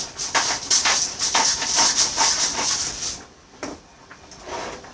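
Pepper grinder twisted over a skillet, a quick run of gritty crunching strokes as peppercorns are cracked, stopping a little over three seconds in; a couple of faint taps follow as it is set down.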